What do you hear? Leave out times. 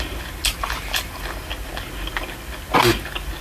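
Close-miked eating of seafood: quiet chewing and mouth sounds, broken by a few sharp clicks and smacks.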